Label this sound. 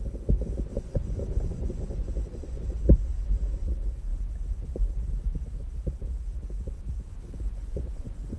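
underwater camera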